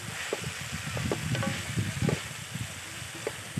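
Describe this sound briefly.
Chicken wings in sauce sizzling in a metal wok while a wooden spatula stirs and turns them, with irregular knocks and scrapes of the spatula against the pan over a steady frying hiss.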